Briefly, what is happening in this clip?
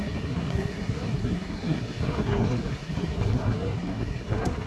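Express passenger train running at speed, heard from the side of a moving coach: a steady, loud rumble of wheels on the rails with wind buffeting the microphone.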